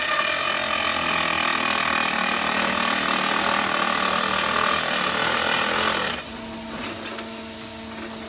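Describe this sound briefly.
Hydraulic rock drilling rig's boom-mounted rock drill hammering into a rock face: a loud, dense, steady mechanical clatter.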